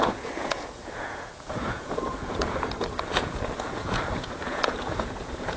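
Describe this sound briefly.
Mountain bike riding a dirt track: tyres rolling and crunching over the dirt, with irregular clicks, knocks and rattles from the bike over bumps, above a constant low rumble.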